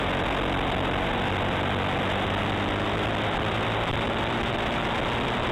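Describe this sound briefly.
Onboard sound of a racing kart's four-stroke World Formula engine at racing revs, very loud and close, with its pitch rising and falling as it accelerates and lifts through the corners.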